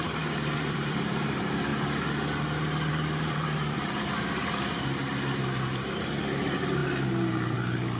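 Off-road vehicle's engine running steadily at low revs, heard from inside the cab; its hum drops slightly in pitch near the end.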